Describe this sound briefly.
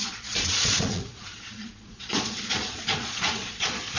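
Stiff paper pattern pieces rustling and crackling as they are handled, lifted and shifted on a table, with many irregular sharp clicks and taps.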